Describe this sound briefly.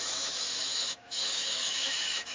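A lathe gouge cutting a spinning blank of unha-de-boi wood cast with resin: a steady scraping hiss that stops and starts many times in brief gaps.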